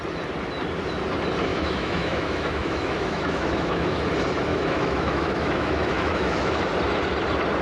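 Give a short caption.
Steam-hauled train.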